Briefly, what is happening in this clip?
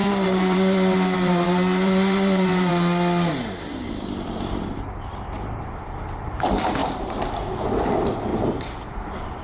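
Two-stroke chainsaw running at cutting speed through a wooden barn post.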